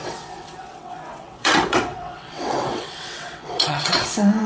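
Kitchenware clinking as fried eggs are served: a frying pan, ceramic plate and metal spoon knocking on the plate and counter, two sharp clinks a little over one and a half seconds in and two more around four seconds. A brief low hum follows near the end.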